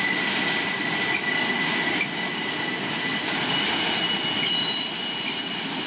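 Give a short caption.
New York City subway train rolling slowly past, a continuous rumble of steel wheels on rail.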